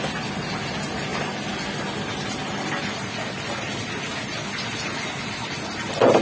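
A single sharp knock about two-thirds of the way through, over faint steady background noise.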